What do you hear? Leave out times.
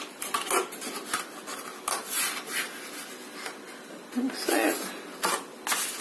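Cardstock being handled and rolled down onto its tape by hand: an irregular string of short, light rustles and taps.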